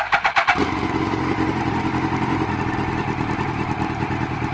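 Yamaha R1 inline-four motorcycle engine starting, a quick burst of firing pulses as it catches, then settling into a steady idle through an aftermarket silencer stuffed with matches.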